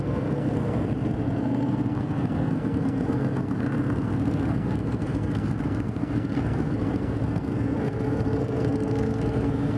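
Kawasaki Z1000's inline-four engine running steadily at low road speed, with the engines of many other motorcycles riding alongside.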